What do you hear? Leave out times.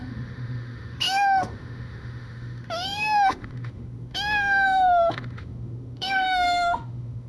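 A cat meowing over and over, short calls that each start with a falling pitch.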